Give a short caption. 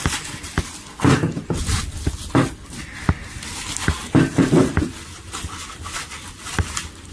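Plastic bubble wrap and a plastic bag crinkling and rustling in irregular bursts of sharp crackles as a telescope accessory is unwrapped by hand.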